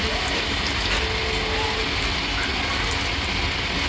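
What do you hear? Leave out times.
Hands squelching raw chicken pieces through a thick, wet green chilli and coriander paste in a plastic bowl: an even wet mixing noise.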